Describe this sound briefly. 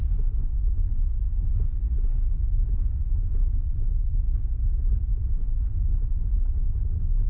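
Steady low rumble of a vehicle driving slowly over a gravel dirt road, with a few faint clicks and rattles.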